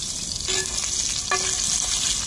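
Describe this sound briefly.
Bell pepper and tomato slices sizzling steadily in a black grill pan over a wood fire. The metal skimmer clinks and scrapes against the pan now and then as the pieces are turned.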